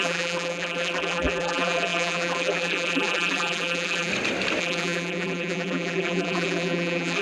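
Water splashing and sloshing as large cachama thrash in a seine net in shallow pond water, loudest just after the start and again about two and a half seconds in, with one sharp knock near the end.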